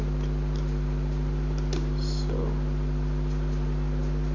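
A steady low electrical hum. Over it come a few faint clicks and, about two seconds in, a short squeak as a small screwdriver turns a screw out of a plastic torch housing.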